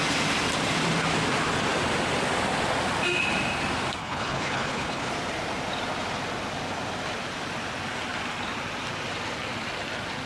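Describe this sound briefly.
Outdoor background noise.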